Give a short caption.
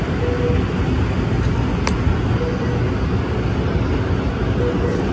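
Wind buffeting the microphone over a steady low rumble from an Amtrak Capitol Corridor train standing at the platform.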